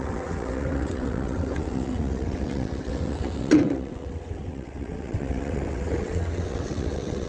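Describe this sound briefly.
Vehicle engine running steadily, a low mechanical drone with a hum.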